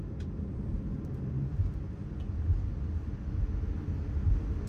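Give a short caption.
Inside the cabin of a Boeing 787-9 on its landing roll.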